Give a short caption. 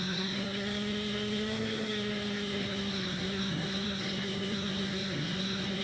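Neewer FPV quadcopter's electric motors and propellers buzzing, heard through its onboard camera.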